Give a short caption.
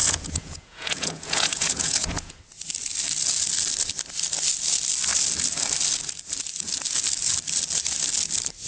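Hundreds of 10 mm neodymium magnet balls clicking and rattling as they are handled and snap against one another in a continuous dense clatter, with a few short pauses.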